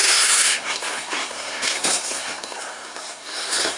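Handling noise: a brief loud scraping hiss at the start, then scattered soft rustles and taps as a cardboard parcel and a handheld camera are moved about.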